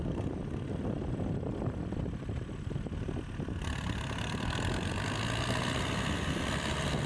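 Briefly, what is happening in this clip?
Kubota M6040 tractor's diesel engine running steadily under load as it drags a disc puddler through a flooded, muddy paddy.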